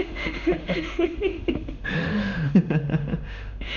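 People laughing in quick, repeated bursts, then a longer drawn-out laugh about two seconds in.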